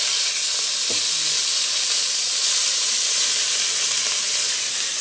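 Halloumi slices sizzling steadily on a hot griddle pan, freshly turned to cook their second side. There is one faint click a little over half a second in.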